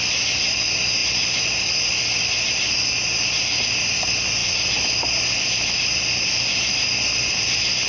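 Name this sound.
insects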